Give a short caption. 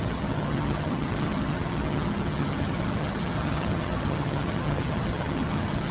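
Heavy water rushing through a dam's spillway: a loud, steady rush of whitewater.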